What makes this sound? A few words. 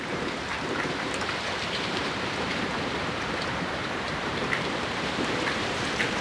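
rain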